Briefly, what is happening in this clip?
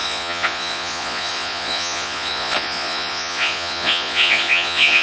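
Forest birds calling in two bouts of rapid repeated chirps.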